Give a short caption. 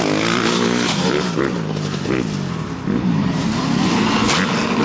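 Several dirt bikes riding around a pit, their engines revving up and down. Their pitch rises and falls as they pass.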